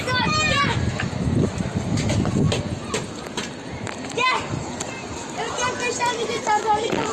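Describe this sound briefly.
Children's high-pitched voices calling and shrieking in play, with scattered knocks and footsteps on a playground climbing frame.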